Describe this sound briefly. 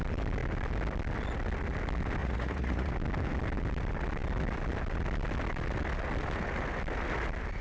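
Strong wind buffeting an outdoor microphone: a loud, continuous low rumble with a few brief lulls.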